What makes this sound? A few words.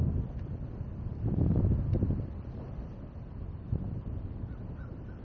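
wind noise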